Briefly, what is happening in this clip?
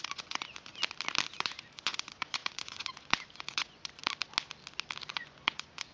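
Chickens and young guineafowl pecking grain off hard, bare dirt.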